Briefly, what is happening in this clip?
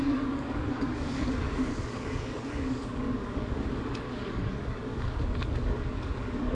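Bicycles rolling along a paved trail: wind rumbling on the moving camera's microphone and a steady hum from knobby mountain-bike tyres on the asphalt, drifting a little in pitch with speed.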